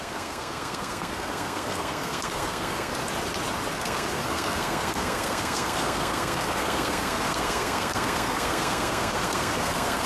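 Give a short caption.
Rain falling steadily, with scattered sharper drop ticks.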